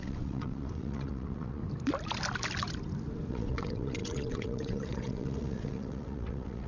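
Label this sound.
fish splash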